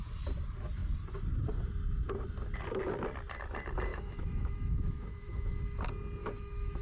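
Handling noise from an RC monster truck: clicks and clatter as it is turned over and held, loudest about two and a half to three and a half seconds in, over a low wind rumble on the microphone. A steady thin whine sets in about five and a half seconds in.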